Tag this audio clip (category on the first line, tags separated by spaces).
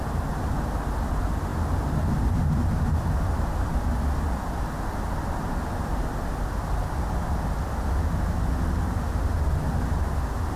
Soundscapes > Nature
soundscape natural-soundscape sound-installation artistic-intervention nature phenological-recording modified-soundscape alice-holt-forest raspberry-pi weather-data field-recording Dendrophone data-to-sound